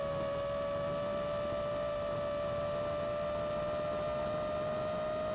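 iFlight Chimera7 Pro 7-inch long-range quadcopter's motors and propellers whining steadily in cruise flight, the pitch creeping slightly upward.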